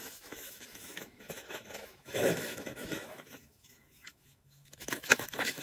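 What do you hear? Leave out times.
Bars of gym chalk and kinetic sand crushed and crumbled by hand: dry, crackly crunching and crumbling in irregular squeezes.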